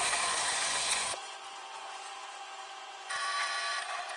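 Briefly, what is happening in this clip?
Wild mushrooms handled in a plastic colander in a stainless-steel sink: a few clacks as a bamboo basket is emptied into it.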